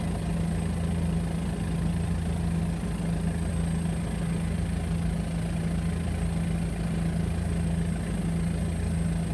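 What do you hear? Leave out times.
Aircraft engine drone heard inside the cockpit.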